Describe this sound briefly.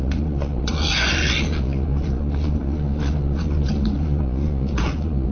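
Close-up eating sounds of a spinach salad.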